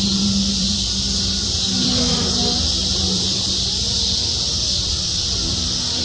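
Blade mCP X BL2 small electric RC helicopter flying, its brushless motor and rotor whine bending up and down in pitch as it manoeuvres. A steady high-pitched insect chorus runs under it and is the loudest sound.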